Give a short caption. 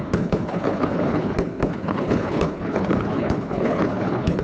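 Fireworks display.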